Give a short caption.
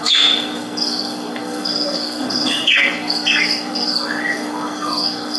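Pet budgerigar giving short, scattered chirps.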